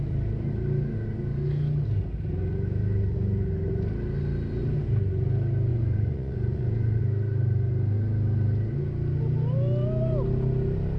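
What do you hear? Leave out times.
Polaris RZR side-by-side's engine running at low speed as it crawls over rocks, its pitch rising and falling with the throttle.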